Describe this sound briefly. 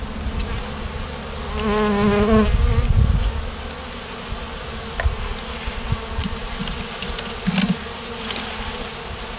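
Honeybees, apparently European dark bees, buzzing as a steady hum around an opened hive.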